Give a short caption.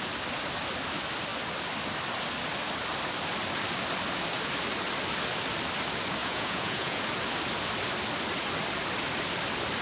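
Fast muddy floodwater rushing and churning in a torrent.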